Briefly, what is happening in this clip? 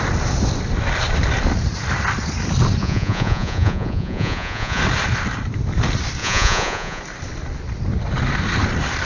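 Wind rumbling on the microphone during a downhill ski run.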